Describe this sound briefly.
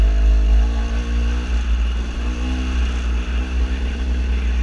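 KTM 250 EXC two-stroke enduro engine running under way on a dirt trail, revving up in pitch several times as the throttle opens, over heavy wind rumble on the microphone.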